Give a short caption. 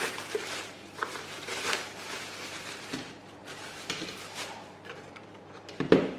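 Unboxing handling noise: a cardboard box, foam inserts and a plastic bag being opened and pulled apart, with rustling and crinkling and irregular sharp knocks on a glass tabletop.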